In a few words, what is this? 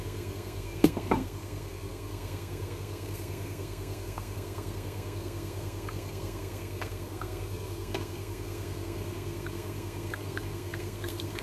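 liquid pouring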